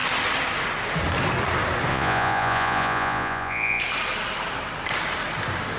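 Ice hockey play in an indoor rink: sharp knocks of sticks and puck against the boards over an echoing din of skates and voices.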